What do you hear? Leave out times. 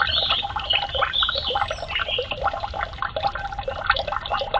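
A steady, dense patter of water dripping and splashing, with short high chirps now and then.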